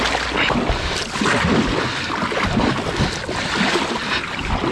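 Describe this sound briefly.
Kayak paddling on a river.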